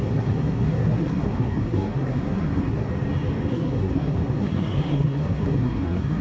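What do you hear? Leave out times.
Thin masala curry boiling hard in an aluminium pot over a high gas flame: a steady bubbling rumble.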